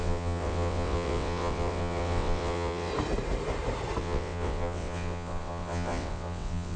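Indian Railways passenger coaches rushing past at speed, their wheels clattering over the rail joints in a steady rumble. There are a couple of sharper clacks about four and a half and five and a half seconds in, and the sound eases off slightly near the end.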